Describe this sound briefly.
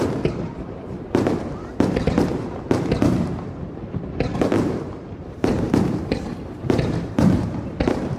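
Festival fireworks bursting one after another: many sharp bangs, each trailing off in an echoing decay.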